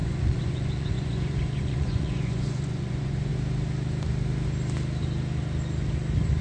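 A steady low mechanical hum, with a few faint bird chirps.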